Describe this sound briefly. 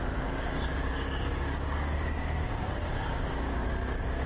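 Motorcycle riding through dense city traffic: engine and wind noise make a steady low rumble.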